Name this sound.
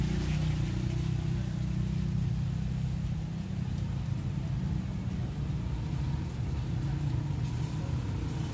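engine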